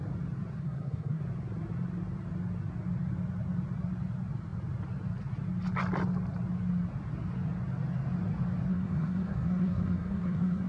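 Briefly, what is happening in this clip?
Steady low rumble.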